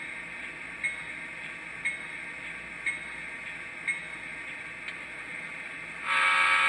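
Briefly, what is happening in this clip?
Digitrax sound decoder in an HO-scale Athearn SD40-2 model diesel, playing its diesel sound project.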